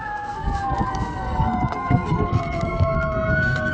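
Fire truck sirens wailing, several overlapping tones slowly falling and rising in pitch against each other, over a low rumble.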